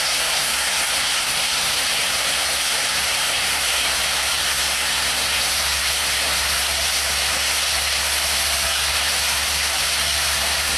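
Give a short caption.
Water pouring over a low concrete weir and running across its apron: a steady rushing.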